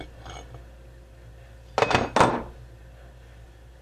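Aluminum soft-plastic bait injection mold being opened by hand: a few faint metal clicks, then two sharp metal knocks about half a second apart around two seconds in as the mold halves come apart.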